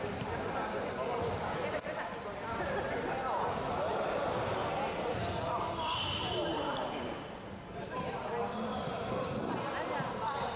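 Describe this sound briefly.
Basketball game sounds in a large, echoing gym: a ball bouncing, short high sneaker squeaks and players' indistinct calls.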